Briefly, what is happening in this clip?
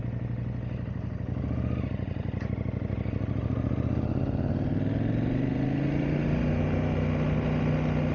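KTM 890 Adventure R's parallel-twin engine under way.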